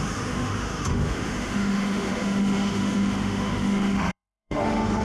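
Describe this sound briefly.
Straw baling and shredding machinery running steadily.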